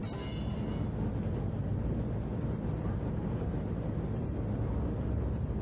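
Steady loud rumble with a low machine-like hum, and a brief high-pitched squeal about a third of half a second in.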